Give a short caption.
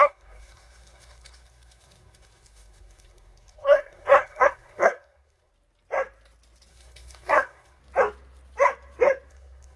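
A dog barking.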